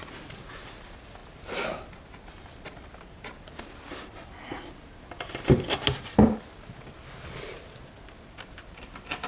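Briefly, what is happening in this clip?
An oak stair tread being slid and worked into place on a bottom step by hand.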